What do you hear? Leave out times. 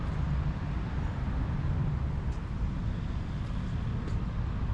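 City street traffic: cars driving along a boulevard, a steady rumble.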